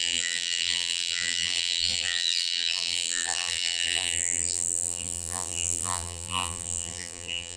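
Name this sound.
birds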